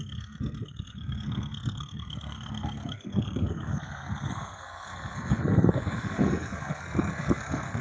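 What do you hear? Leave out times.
Diesel farm tractor engine running under load as the tractor pushes soil with its front blade.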